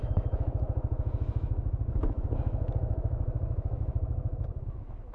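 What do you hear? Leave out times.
Single-cylinder four-stroke engine of a Yamaha Smash underbone motorcycle running with a steady low pulsing.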